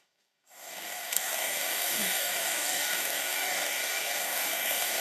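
Craft embossing heat gun switched on about a second in, then blowing steadily. It is melting clear embossing powder to seal a stamped area.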